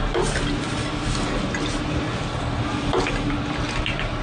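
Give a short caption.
Gasoline trickling and dripping out of an upturned leaf blower's fuel tank through a plastic funnel into a plastic gas can, the tank being drained.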